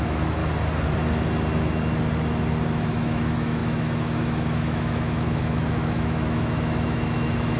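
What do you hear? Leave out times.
Caterpillar G3516 V16 natural-gas engine, rated 1055 kW, running steadily under test, a loud, even drone that holds constant speed throughout.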